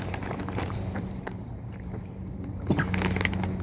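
Italian dressing being poured from a plastic bottle into a zip-top bag of raw chicken thighs: quiet, with a few soft crinkles and taps from the plastic over a steady low hum.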